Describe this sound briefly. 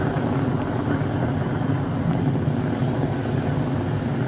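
Firefly Alpha rocket's first stage with its four Reaver engines, a steady rumbling roar during ascent, slowly fading as the rocket climbs away.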